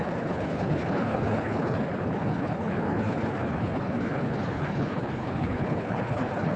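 Steady urban background noise, an even wash with no distinct events.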